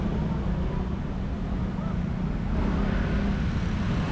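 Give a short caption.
Steady road traffic, engines humming, with wind buffeting the microphone.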